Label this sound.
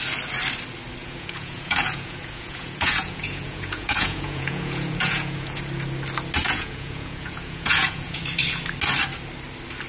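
ladle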